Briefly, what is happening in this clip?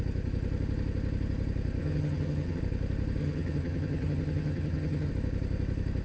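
Yamaha Ténéré 700's 689 cc parallel-twin engine idling steadily.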